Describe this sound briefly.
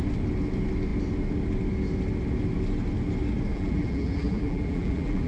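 Cabin noise inside a Boeing 767-300 airliner taxiing: a steady low rumble from the engines and airframe.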